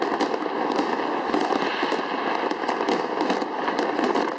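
Fireworks display: many sharp cracks and bangs from bursting shells in quick succession, overlapping into one dense, continuous din.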